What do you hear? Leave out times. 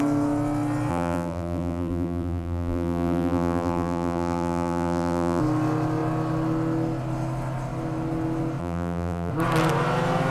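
Spec Miata's four-cylinder engine heard from inside the car, running at fairly steady high revs with small rises and dips in pitch.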